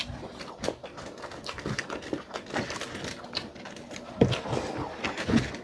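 Close-up eating sounds: chewing and lip smacking with irregular wet clicks, and light crinkling from food being picked off a foil-lined tray by hand.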